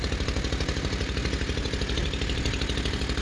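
A small fishing boat's motor running steadily under way, its exhaust pulsing rapidly and evenly with a strong low drone.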